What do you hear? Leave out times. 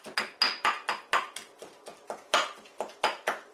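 Stone pestle pounding garlic and peppers in a stone mortar.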